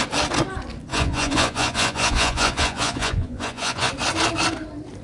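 Hand saw cutting through a thin wooden branch in quick, even back-and-forth strokes. There is a brief pause about half a second in, and the sawing stops shortly before the end.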